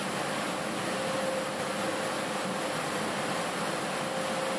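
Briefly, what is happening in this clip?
Steady, loud rushing noise of factory machinery and fans, with a faint hum that comes and goes a few times.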